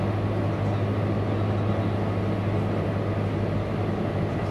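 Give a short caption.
Running sound of a Keihan 8000 series electric train heard from inside a passenger car: a steady rumble of wheels on rails under a constant low drone, with faint steady whining tones above.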